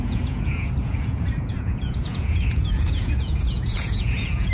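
Small birds chirping, many short high calls that drop in pitch, scattered over a low rumble of outdoor background noise.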